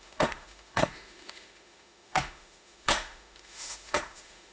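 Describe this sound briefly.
An axe chopping into the base of a dead pine branch on a standing tree.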